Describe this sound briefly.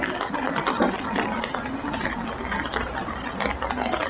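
Rain pattering on an umbrella overhead: a dense, rapid, irregular ticking over a steady hiss.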